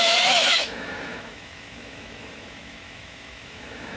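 A pair of RC Aerodyne electric retracts whining as their motors swing the two wheel legs over, the pitch rising slightly before the motors stop under a second in.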